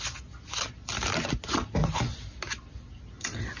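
An oracle card deck being shuffled by hand: soft, irregular clicks and rustles of the cards slipping against one another.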